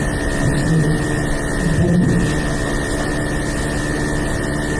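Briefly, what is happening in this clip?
Steady electrical hum with a thin high whine running under it, typical of a sound or recording system's noise.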